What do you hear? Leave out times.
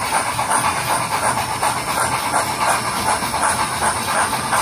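Sound decoder of an Nn3 model steam locomotive playing through its tiny speaker.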